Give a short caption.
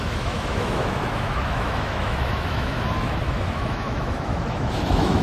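Steady outdoor noise of surf and wind.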